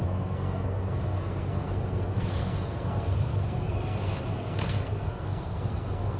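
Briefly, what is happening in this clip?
Car driving on an open road, heard from inside the cabin: a steady low drone of engine and tyre noise.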